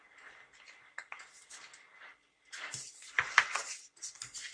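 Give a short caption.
Paperback books handled on a cloth-covered desk: covers sliding and rustling as the stack is pushed square, with a few soft knocks.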